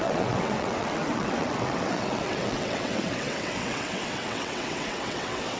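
Stream water cascading over rock steps of a small jungle waterfall: a steady, even rush.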